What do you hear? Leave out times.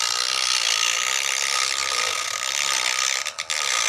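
Homemade engraving tool built from a broken hair clipper's small electric motor, whirring with a steady whine as its burr bit grinds letters into a wooden board.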